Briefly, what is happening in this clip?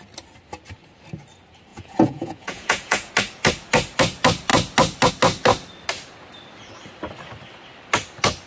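Hammer driving nails through split bamboo into wood.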